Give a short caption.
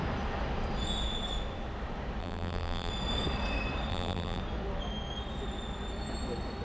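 Tour bus on the move: a steady low engine and road rumble.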